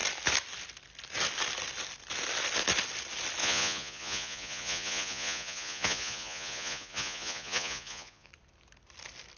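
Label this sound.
gift wrapping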